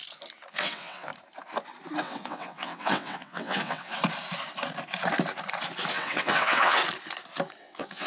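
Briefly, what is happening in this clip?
Packaging being torn open and handled: a cardboard card box and the plastic wrap of its card packs and sleeves tearing and crinkling, in irregular rustles and clicks.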